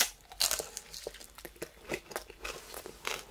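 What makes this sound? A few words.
chewing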